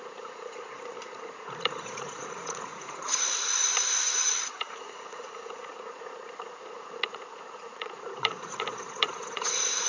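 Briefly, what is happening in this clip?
Scuba diver breathing through a regulator underwater.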